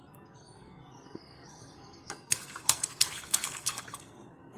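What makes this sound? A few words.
water splashing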